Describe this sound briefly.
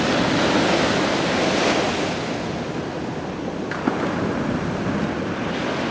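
Ocean surf breaking on a beach.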